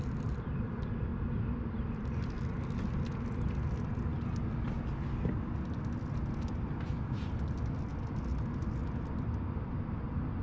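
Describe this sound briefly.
Steady low rumble of background noise, even and unbroken, with faint scattered clicks above it.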